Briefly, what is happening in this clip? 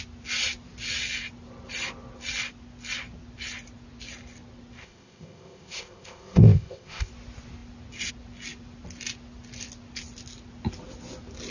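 Safety razor strokes scraping through lathered stubble.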